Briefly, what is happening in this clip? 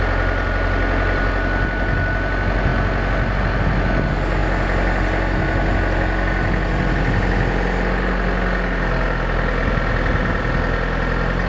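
Massey Ferguson 5600-series tractor's diesel engine running steadily as the tractor drives slowly.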